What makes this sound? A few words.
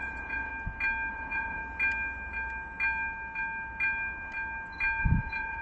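crossing bell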